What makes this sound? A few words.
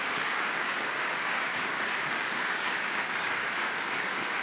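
applause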